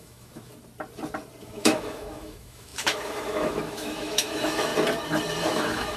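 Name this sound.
bandsaw wheel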